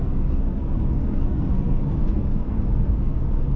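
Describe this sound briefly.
Steady low rumble of a car's engine and tyres on asphalt, heard from inside the cabin while cruising at an even speed.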